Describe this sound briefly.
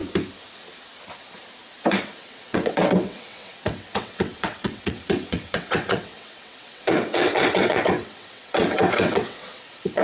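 Rapid runs of tapping knocks as a carpet stair tool is struck to tuck a berber carpet edge into place at a doorway.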